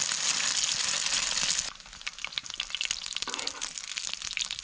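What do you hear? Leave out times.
Food frying in hot oil in a pan: a dense, crackling sizzle.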